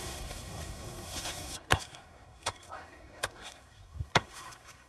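Soil being dug by hand: a few sharp separate knocks and scrapes at uneven spacing, the loudest about two seconds in, over quiet outdoor background.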